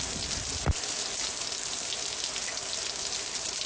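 Steady rain falling, a soft hiss full of fine drop ticks. A single short knock sounds about a second in.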